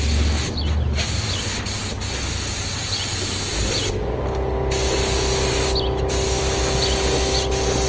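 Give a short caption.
HVLP spray gun hissing as paint is sprayed on in passes.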